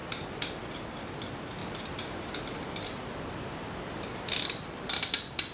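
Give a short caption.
Small clicks and light scraping of an airsoft gas-blowback hop-up chamber and its aluminium spacer being handled and turned on the brass inner barrel. Scattered faint ticks come first.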